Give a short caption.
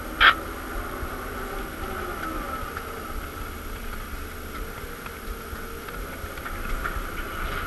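Cat 323 excavator's diesel engine and hydraulics running while the machine digs, swings and dumps, heard from inside the cab as a steady low rumble with a steady whine.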